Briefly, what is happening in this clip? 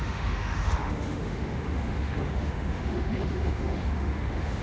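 Outdoor ambience: a steady low rumble.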